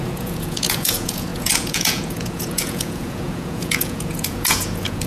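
Small, sharp clicks and taps, scattered and irregular, as leftover ice is picked and chipped off a frozen metal plasma lighter by hand.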